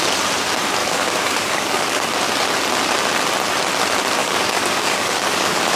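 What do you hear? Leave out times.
Heavy rain falling, with many small drop ticks close by, over the steady rush of Turner Falls running in flood.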